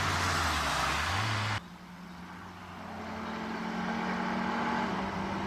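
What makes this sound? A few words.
car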